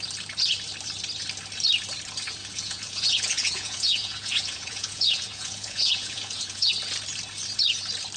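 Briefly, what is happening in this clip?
House sparrow chirping over and over.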